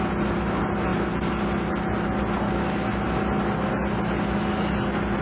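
Sawmill machinery running with a large circular head saw spinning: a steady mechanical drone with a constant hum.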